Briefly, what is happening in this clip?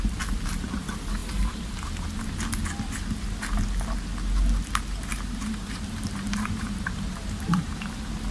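A white pet rabbit chewing and biting into a fresh strawberry: a fast, irregular run of small, soft clicks from its teeth.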